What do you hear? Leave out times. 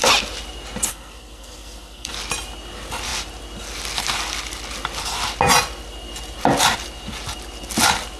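Kitchen knife chopping napa cabbage on a wooden cutting board.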